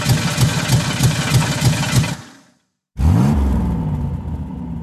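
Car engine start: the starter cranks in even pulses about three a second, then stops. About three seconds in the engine fires with a rev that rises and falls back, settling into a steady idle that fades away.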